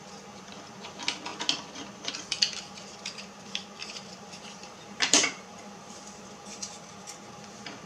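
Grey plastic parts of a 1:72 scale model kit handled and pressed together in a dry fit: small scattered clicks and taps of hard plastic, the loudest click about five seconds in.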